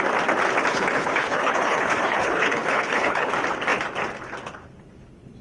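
Audience applauding: many hands clapping densely, then fading out about four and a half seconds in.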